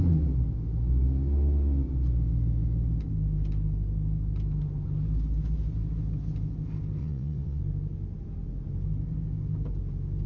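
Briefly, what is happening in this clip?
BMW E92 M3's naturally aspirated 4.0-litre V8 heard from inside the cabin.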